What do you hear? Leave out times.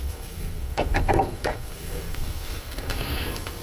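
Wrench tightening the nuts on a battery hold-down bracket: scattered metal clicks and clinks in small clusters, over a low steady hum.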